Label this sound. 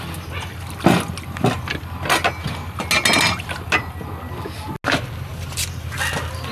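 running water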